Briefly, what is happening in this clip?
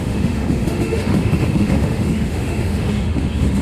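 Covered hopper cars of a freight train rolling past close by: a steady low rumble of steel wheels on rail.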